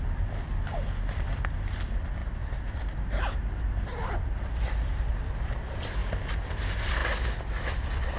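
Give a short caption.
Street ambience: a steady low rumble of distant traffic and wind on the microphone, with scattered clicks and rustles from handling.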